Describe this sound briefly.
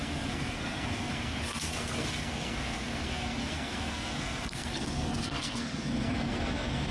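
Steady low outdoor rumble with a faint steady hum, broken by a few brief clicks.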